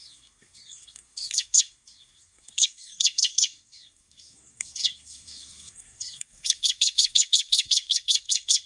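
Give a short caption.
Bar-winged prinia (ciblek) singing.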